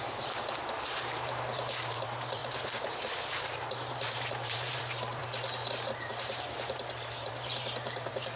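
Footsteps on dry ground, a run of irregular small crunches and clicks, over a steady low hum.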